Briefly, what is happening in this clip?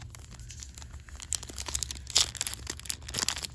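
Foil Yu-Gi-Oh booster pack wrappers crinkling as they are handled and a pack being torn open.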